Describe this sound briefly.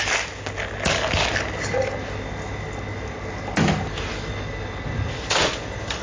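Cocktail being mixed in a shaker: a bar spoon clinking as the ingredients are stirred, two loud rattling bursts.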